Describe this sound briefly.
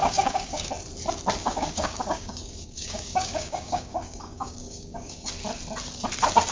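Chickens clucking.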